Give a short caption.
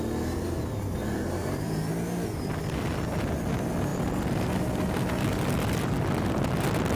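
Engine of a Can-Am off-road vehicle running steadily while it is ridden across a grassy trail.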